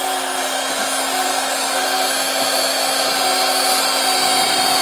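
Ryobi R18HG-0 18 V cordless heat gun switching on and running steadily: an even rush of fan air with a steady hum beneath it.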